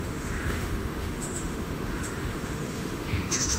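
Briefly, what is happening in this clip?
Small songbirds calling around a woodland feeder: scattered short, very high-pitched chirps and calls, with a few lower calls, over a steady low background rumble.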